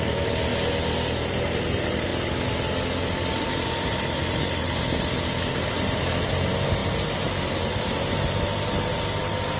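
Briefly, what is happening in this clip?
Small gas engines of stand-up motor scooters running while riding.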